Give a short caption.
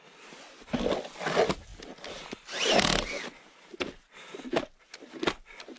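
Ryobi cordless drill spinning an ice auger down through lake ice.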